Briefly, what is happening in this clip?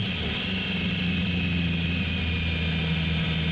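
Motorcycle engine running under way, heard from on board. Its note rises several times and drops back at each gear change, as on accelerating out of bends.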